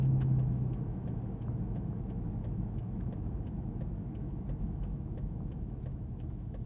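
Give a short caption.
Car engine and road rumble heard from inside the cabin while driving.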